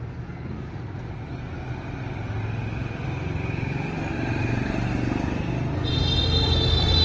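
Street traffic rumbling, growing louder as a vehicle draws near, with a short high-pitched tone from a passing vehicle for about a second and a half near the end.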